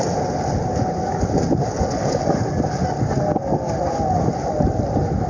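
Lake water sloshing and churning against a camera held at the water's surface while two dogs swim close by, heard as a steady, muffled rumble with little treble.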